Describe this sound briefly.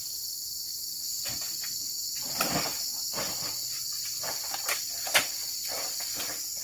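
Steady high-pitched insect chorus, with scattered short thuds and knocks as oil palm fruit bunches are speared and thrown up into a lorry bed.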